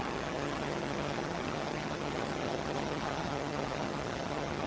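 Steady rushing of creek water running through rapids.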